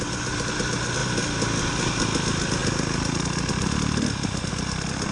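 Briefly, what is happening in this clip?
KTM 300 two-stroke dirt bike engine revving up and down in short bursts as the bike pulls away and rides along.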